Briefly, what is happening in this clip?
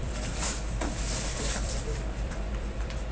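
Cardboard shipping box being handled and worked open: irregular scraping and rustling of the cardboard.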